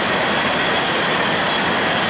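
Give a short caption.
Loaded freight cars of a long train rolling past at close range: steady wheel-on-rail noise with a faint high squeal from the wheels.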